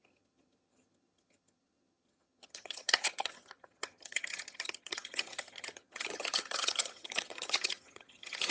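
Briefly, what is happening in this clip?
Clear plastic piping bag crinkling and tearing as it is peeled off sticky pink slime.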